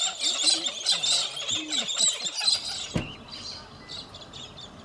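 Galahs calling in a gum tree: a dense run of quick, high calls. About three seconds in, the calls break off suddenly, leaving quiet open bush with a few faint distant bird calls.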